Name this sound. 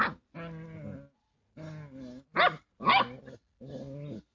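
puppy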